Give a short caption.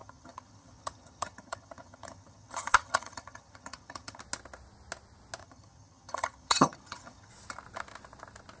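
Scattered light clicks and taps of hands working a hot glue gun around a compression-driver speaker unit.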